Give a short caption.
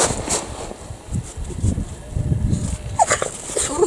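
A puppy and a small dog play-fighting.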